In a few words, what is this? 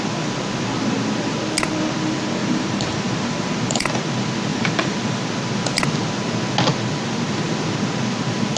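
computer mouse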